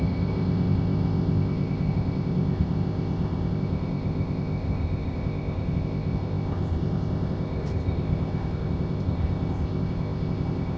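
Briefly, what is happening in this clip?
Cabin noise of an Embraer 195LR in flight, heard inside beside its General Electric CF34-10E turbofan: a steady low rush of engine and airflow noise with a few steady whining tones above it.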